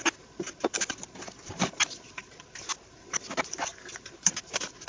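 Hard plastic parts of a Littlest Pet Shop Sweet School Days playset clicking and tapping irregularly as they are handled and fitted together during assembly.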